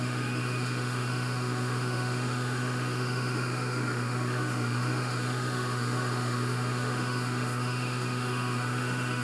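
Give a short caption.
John Deere 450H crawler dozer's diesel engine running with a steady, even drone as it knocks down trees.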